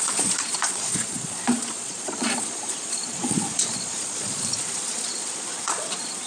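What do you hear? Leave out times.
Insects trilling steadily in a high, even tone, with a faint chirp repeating at a regular beat. A bee buzzes past now and then.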